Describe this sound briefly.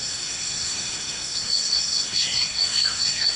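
Insects singing.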